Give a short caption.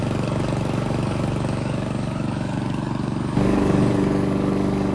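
Petrol lawn mower engine running steadily while mowing.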